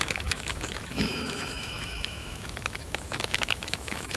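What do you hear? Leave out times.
Plastic food packages crinkling and rustling as bacon bits are shaken from their bag and a shredded-cheese bag is handled, with many small clicks.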